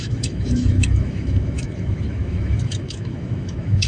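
Car interior noise while driving slowly: a steady low engine and road rumble with scattered light clicks and rattles at irregular intervals.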